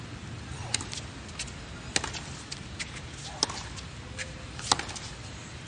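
A tennis ball bounced on a hard court: sharp knocks roughly a second apart, the loudest near the end, over the low murmur of a stadium crowd.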